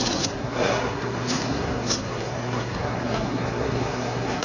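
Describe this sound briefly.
Close-miked chewing and wet mouth sounds of a person eating, with light clicks of chopsticks against dishes, over a steady low hum.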